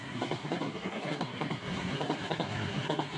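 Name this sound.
train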